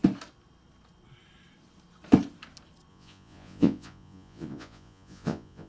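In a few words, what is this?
handling knocks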